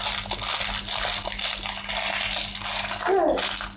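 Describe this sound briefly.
Small plastic packet crinkling as it is pulled and twisted by hand in an attempt to tear it open.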